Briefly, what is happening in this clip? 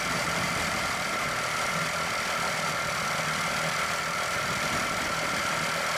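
Yamaha/Mariner 6E9 40 HP two-cylinder two-stroke outboard running at a steady speed with its cowling off, its throttle stop bar opened three turns.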